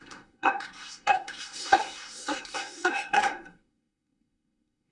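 A metal ladle stirring in a cooking pot, clanking against its sides about seven times with a ringing tone over some three seconds, starting just under a second in.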